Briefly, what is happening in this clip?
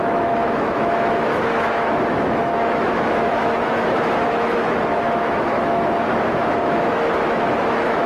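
A Multiplex EasyStar RC glider's electric pusher motor and propeller run at a steady speed, heard from the onboard phone, with loud rushing airflow over the microphone. A steady whine holds two pitches, and the lower one drops in and out now and then.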